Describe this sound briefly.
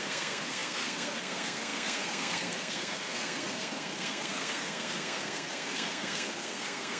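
Steady machinery noise of a running dog food production line, from electric motors, conveyors and fans, with a few sharp clicks scattered through it.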